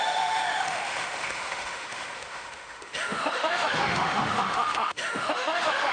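A television studio audience clapping and laughing. The crowd noise dies down, then laughter and applause break out suddenly about three seconds in, with a brief dropout near the five-second mark.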